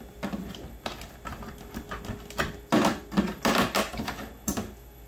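Irregular clicks and knocks from a computer keyboard being handled and plugged in, with a dense cluster of louder knocks from about two and a half to five seconds in.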